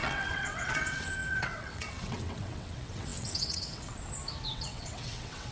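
A rooster crowing once, one drawn-out call of about a second and a half near the start, followed a couple of seconds later by brief high chirps of small birds.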